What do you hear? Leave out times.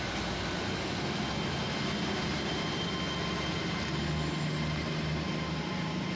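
Passenger train running along the platform with a steady whine over the rolling noise.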